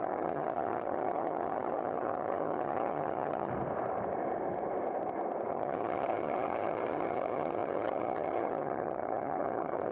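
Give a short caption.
Steady rushing roar of skateboard wheels rolling fast on asphalt, mixed with wind buffeting the microphone as the rider films while bombing downhill.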